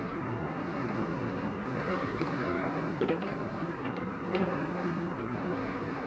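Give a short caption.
Excavator's diesel engine running steadily under digging load, heard from the operator's cab as the bucket digs and dumps sand and soil.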